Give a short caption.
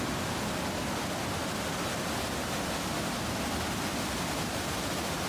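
Waterfall and whitewater cascade rushing steadily, the falls running high with snowmelt; the rush grows gradually louder and brighter.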